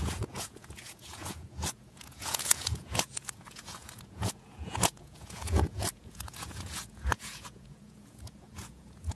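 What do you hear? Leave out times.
Hands kneading, stretching and poking a thick slime, giving irregular squishy crackles and small clicking pops, with louder clusters now and then.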